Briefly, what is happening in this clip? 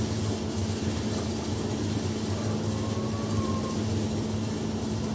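Metal tools and mower parts being handled over a steady background hum.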